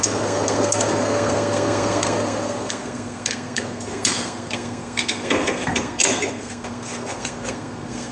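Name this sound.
power tool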